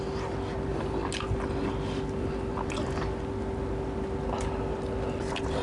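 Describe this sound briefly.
Close-up eating sounds: chewing and biting into cooked chicken leg pieces with rice, with scattered sharp wet clicks and smacks of the mouth, over a steady hum.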